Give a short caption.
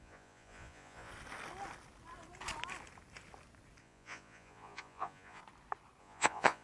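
Footsteps and scattered clicks of a hand-held phone being carried while walking.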